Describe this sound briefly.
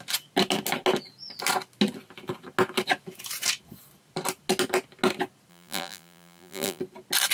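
LEGO bricks being picked from a loose pile and pressed onto a baseplate: irregular plastic clicks and rattles, with a few longer rattling stretches.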